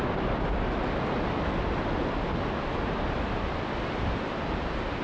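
Steady rush of surf breaking on the beach, mixed with wind buffeting the microphone in an uneven low rumble.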